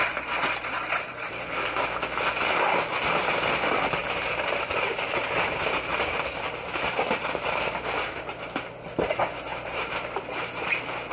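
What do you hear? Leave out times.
Aluminium foil being crinkled and handled.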